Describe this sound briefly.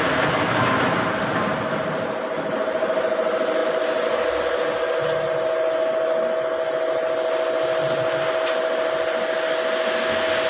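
Air spray gun hissing as it sprays automotive paint, swelling and easing off as the gun is triggered, over the steady hum of an air compressor running throughout.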